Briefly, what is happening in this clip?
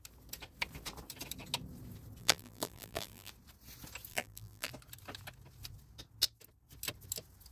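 Metal hand tools (wrenches and a socket) clinking, clicking and rattling against engine parts and brackets in a car's engine bay, in irregular sharp clicks with occasional flurries.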